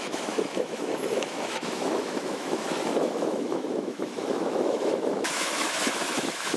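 Wind buffeting the microphone and water rushing along the hull of a sailing yacht under way. About five and a half seconds in it changes abruptly to a brighter, hissing rush of wake water.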